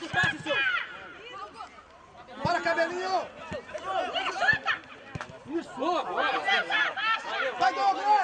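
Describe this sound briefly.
Voices shouting and calling out across an outdoor football pitch, with overlapping chatter, coming in bursts with short pauses between them.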